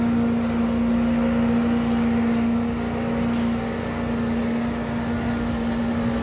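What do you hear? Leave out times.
Trailer-mounted leaf vacuum's gas engine running steadily, sucking up leaves through its wide yellow hose.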